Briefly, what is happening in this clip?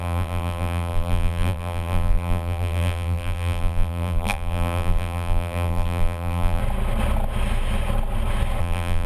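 A scooter's engine running steadily at cruising speed, picked up by a camera mounted on the scooter itself, under a heavy low rumble of wind and road noise.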